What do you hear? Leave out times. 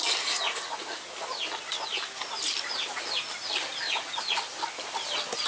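Chickens peeping nearby.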